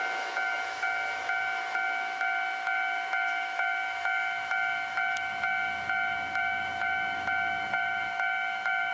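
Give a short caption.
Level-crossing warning bell ringing in a steady repeating beat while Kintetsu electric express trains pass.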